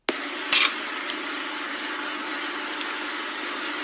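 Steady background noise with a faint low hum, cutting in suddenly just after the start, with a brief scraping sound soon after.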